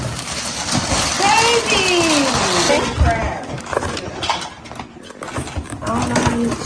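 Cardboard toy box and its packaging being handled and unpacked, with scattered knocks and rustles, under short wordless voice sounds.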